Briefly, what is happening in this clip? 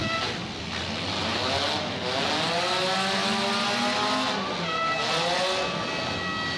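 Demolition derby cars' engines revving hard and dropping back as they ram one another.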